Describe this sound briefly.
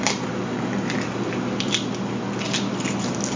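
Pot of tteokbokki and noodles in gochujang sauce cooking on the stove: a steady hiss with many small scattered pops and crackles of bubbling.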